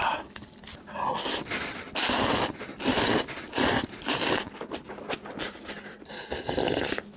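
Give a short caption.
A person slurping instant cup noodles in several loud, wet pulls.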